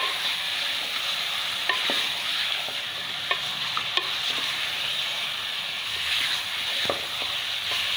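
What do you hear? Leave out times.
Raw goat meat frying in a steel pot, stirred with a spatula: a steady sizzle with a few scattered knocks and scrapes of the spatula against the pot. This is the first searing (bhuna) of the raw meat with garlic.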